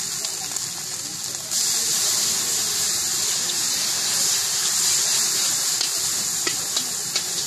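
Battered slices deep-frying in hot oil in an iron karahi: a steady, high sizzle with a few faint pops. The sizzle turns louder about one and a half seconds in.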